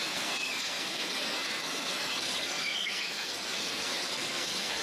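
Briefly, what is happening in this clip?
Steady rain falling, with a few faint short chirps.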